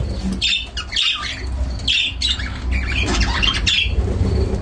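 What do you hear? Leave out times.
A flock of budgerigars chattering, short chirps and squawks following one another with hardly a break, over a low rumble.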